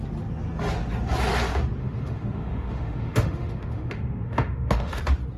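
A brief rustle about half a second in, then a handful of sharp clicks and knocks over a low steady rumble.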